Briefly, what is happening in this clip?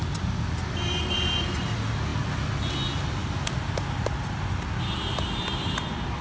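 Steady low rumble of motor traffic.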